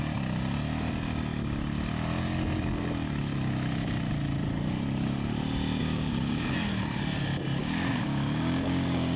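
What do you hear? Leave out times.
Single-cylinder 350 cc dirt bike engine revving up and down again and again as it climbs a steep dirt hill.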